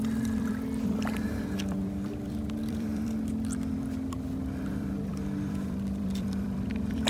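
Water splashing about seven seconds in as a large blue catfish held in a lip grip is worked at the side of the boat, over a steady low hum.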